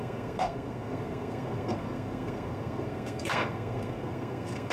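Metal jig-head mould being opened and handled after a lead pour: a sharp metallic click a little after the start, a longer clatter about three and a half seconds in, and a quick double click near the end, over a steady background hum.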